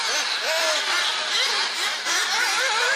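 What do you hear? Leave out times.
Several radio-controlled off-road buggies running on a dirt track, their small engines overlapping and revving up and down continually as they accelerate and brake around the circuit.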